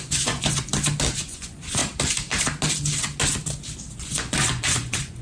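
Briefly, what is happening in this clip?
Tarot cards being shuffled and handled by hand: a run of faint, quick, irregular clicks of card against card.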